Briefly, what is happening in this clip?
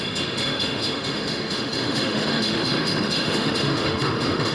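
Double-stack container well cars of a freight train rolling past: a steady rumble of steel wheels on rail, with steady high-pitched tones riding over it.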